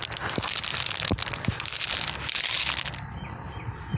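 Glass marbles in a sand track clicking and clacking against one another in a dense patter that thins out about three seconds in, leaving a few scattered sharp clicks.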